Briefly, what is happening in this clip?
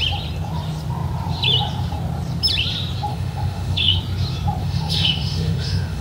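Several songbirds chirping and singing, short high chirps repeating throughout.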